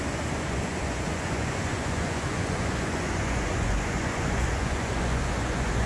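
Steady rushing noise, with the low engine rumble of an approaching car building over the last couple of seconds.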